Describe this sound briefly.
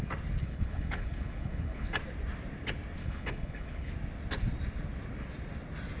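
Loaded rail tank wagons of a freight train rolling past.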